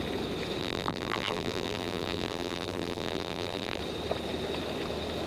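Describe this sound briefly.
Steady sizzle of chip-crusted trout frying in a pan.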